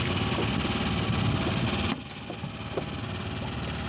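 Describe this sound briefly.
Small engine on a fishing boat idling steadily, with occasional sharp knocks as the black fishing net is hauled in by hand over the side.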